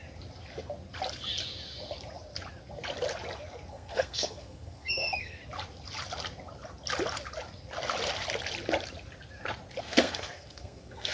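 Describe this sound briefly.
Muddy water splashing and sloshing in irregular bursts as a person wades and gropes with both hands through a shallow pond bottom. Birds chirp now and then.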